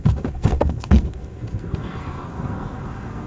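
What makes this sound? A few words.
kayak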